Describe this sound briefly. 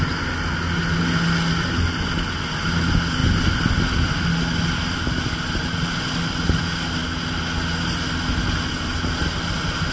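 Boat motor running at a steady speed under wind and rushing water.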